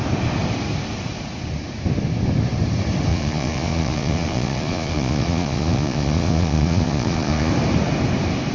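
Sea surf breaking and washing up a sandy beach in a continuous wash that swells and eases, with wind buffeting the microphone.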